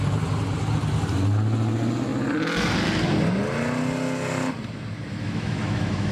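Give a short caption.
LS V8 engine of a swapped Oldsmobile 442 running as the car rolls along.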